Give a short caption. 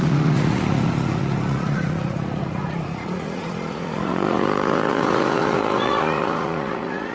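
Engines of vehicles passing close by.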